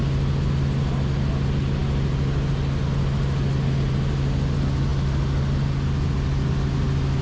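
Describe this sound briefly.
Robinson R44 Clipper helicopter in flight: its piston engine and rotors make a steady drone with a strong, constant low hum.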